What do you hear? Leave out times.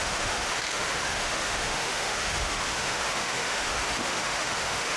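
Rushing water of a shallow rocky stream.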